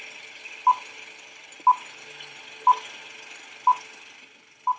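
Film-leader countdown beeps: five short beeps of one pitch, one each second, the last one fainter, over a faint hiss.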